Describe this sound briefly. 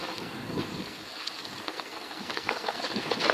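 Mountain bike riding fast down a rocky dirt trail: the tyres roll over stones and roots while the bike rattles and knocks over bumps, with wind rushing over the microphone.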